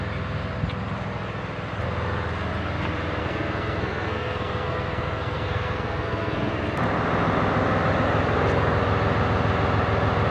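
A truck engine running steadily, getting a step louder about one and a half seconds in and again about six and a half seconds in.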